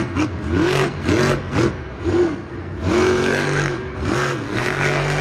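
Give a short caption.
Grave Digger monster truck's supercharged V8 revving hard, its pitch climbing and falling again and again as it is driven at the dirt jumps.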